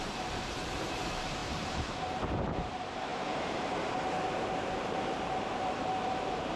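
Steady rumble and rattle of a vehicle ride. About two and a half seconds in there is a thump, after which the low rumble falls away and a steady hum remains.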